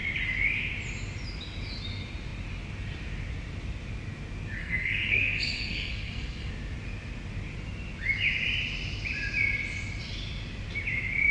Aronia, Italy. Early morning - blackbird, lonely walker.
Italy, street, blackbird, footsteps, Arona